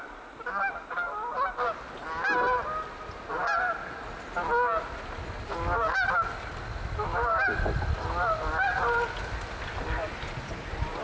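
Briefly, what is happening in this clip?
A flock of geese honking, many short calls repeated irregularly and overlapping.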